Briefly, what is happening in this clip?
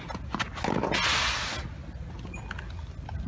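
Tennis rally.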